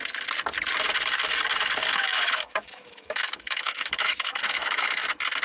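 Continuous rasping, scraping noise of hands and a wrench working metal parts under a car, with a short break about halfway through.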